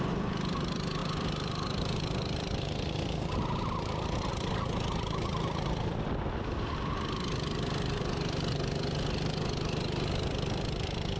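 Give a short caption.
Go-kart's small engine running steadily, its pitch rising and falling several times as it speeds up and slows down.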